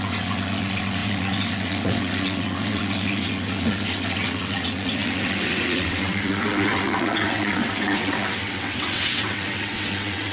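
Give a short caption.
1980 Candy Primato washing machine running.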